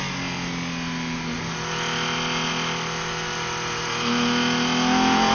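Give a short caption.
Race car engine heard from inside the cockpit, accelerating hard with quick upshifts: the note climbs, drops sharply at each shift and climbs again.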